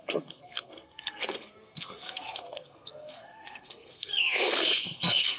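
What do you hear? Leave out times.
Close-up chewing and crunching of a raw green chilli pepper.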